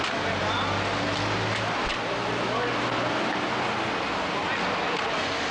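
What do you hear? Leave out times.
A cardboard shipping case being torn open and its flaps pulled back by hand, with a few sharp clicks and snaps.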